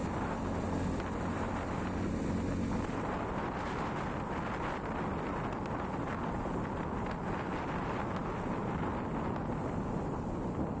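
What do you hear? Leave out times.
Motorcycle riding at a steady speed: the engine's even hum under heavy wind rush on the microphone.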